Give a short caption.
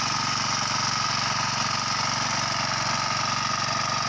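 Kuliglig hand tractor's small single-cylinder engine running steadily under load as its cage wheel churns through a muddy rice paddy, with a constant high whine over the engine note.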